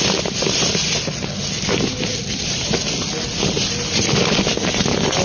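Hands pulling apart a root-bound clump of mango ginger rhizomes and soil: irregular crackling and rustling of fibrous roots tearing and soil crumbling.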